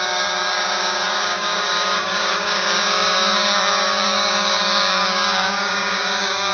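Walkera QR X350 Pro quadcopter in flight close by: the steady, many-toned buzz of its four propellers, a little louder around the middle as it comes in near.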